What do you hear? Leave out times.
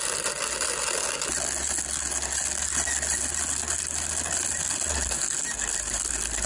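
Hand-cranked coffee grinder grinding whole roasted coffee beans: a steady crunching grind as the crank turns, broken by a few brief pauses.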